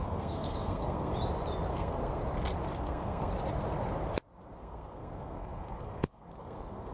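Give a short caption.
Hand-harvesting Swiss chard: leaves rustling as they are stripped off the stalks.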